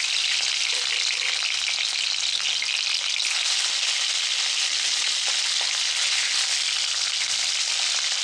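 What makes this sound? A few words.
frying fish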